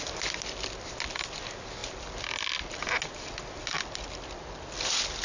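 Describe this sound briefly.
Handling noise from a camera being fixed to a tree on an arm mount: irregular crackles, scrapes and clicks, with rustling of dry leaves and clothing.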